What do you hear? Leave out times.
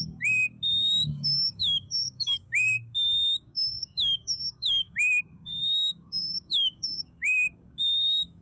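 Oriental magpie-robin (kacer) singing.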